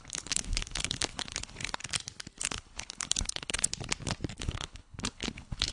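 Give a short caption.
A small printed packet being crinkled and squeezed between the fingers right at a condenser microphone. It gives a dense run of fast, crisp crackles with a few brief pauses.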